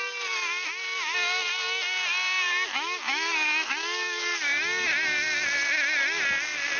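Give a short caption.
Small gasoline engine of lawn equipment running steadily, its pitch wavering up and down all the while as the load changes in the grass.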